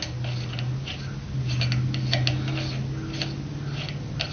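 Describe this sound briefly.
Nut being spun by hand along the threaded bolt of a harmonic balancer installer tool on a small-block Chevy 350's crankshaft, giving a run of small, irregular metallic ticks and clicks.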